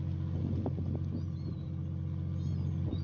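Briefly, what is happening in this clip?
Fishing boat's engine running steadily, a constant low drone.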